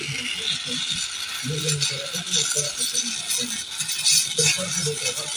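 Gas welding torch flame hissing steadily with irregular crackling, as it heats and melts aluminium filler rod into a cast aluminium thermostat housing.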